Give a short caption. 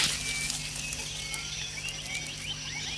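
Tropical rainforest ambience: many faint, high, short chirping calls from small forest animals over a steady low hum.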